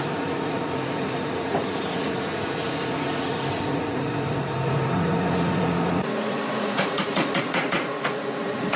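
Air-fed spray gun hissing as it sprays finish onto a wooden table, over a steady low hum. About three quarters of the way through comes a quick run of short, sharp bursts, and a few more near the end.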